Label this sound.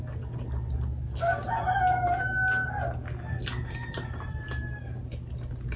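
rooster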